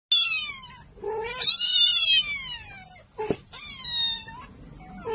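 Kitten meowing: four high-pitched cries, each falling in pitch, the second one drawn out for about two seconds, with a short click between the second and third.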